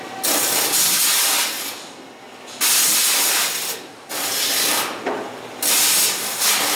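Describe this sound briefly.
High-pressure water-jet portion cutter slicing cod fillets on a slatted conveyor, its jets hissing in repeated, irregular sharp bursts. A steady machinery hum runs under the first part.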